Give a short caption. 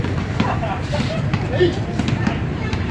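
Outdoor street ambience: a steady low rumble of traffic with distant, indistinct voices and a few sharp knocks.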